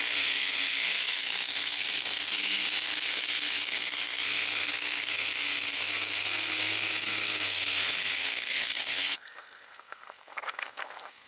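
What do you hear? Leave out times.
Electric angle grinder with a diamond polishing pad wet-sanding the edge of a cast concrete countertop. It runs loud briefly.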